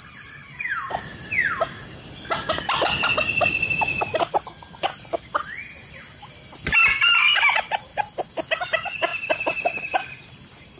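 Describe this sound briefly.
Chickens clucking in repeated loud bouts, with a rooster crowing.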